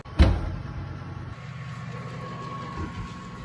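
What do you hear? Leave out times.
A metal muffin tin going onto an oven rack.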